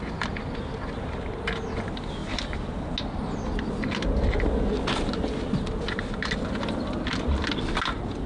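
Scattered light clicks and taps of a camshaft position sensor's wiring and plastic parts being handled in an engine bay, irregular, with a sharper click about seven and a half seconds in and a soft low rumble about halfway through.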